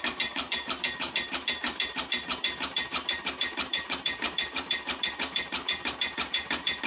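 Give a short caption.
Antique Stirling hot-air engine running steadily, heated by a small burner flame.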